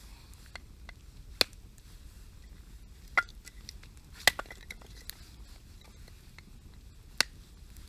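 Wood campfire crackling with scattered small pops over a low steady rumble, and four louder sharp knocks as kindling is split on a chopping block: about a second in, twice near the middle and once near the end.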